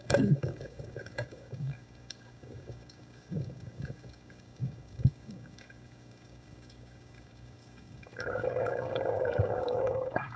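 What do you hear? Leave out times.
Underwater sound of a night spearfishing dive.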